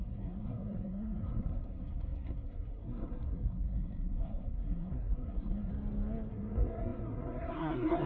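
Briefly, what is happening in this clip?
A car's engine on an autocross course, its pitch climbing and dropping again and again as the driver accelerates and lifts between the cones.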